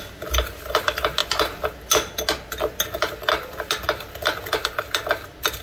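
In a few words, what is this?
spoon stirring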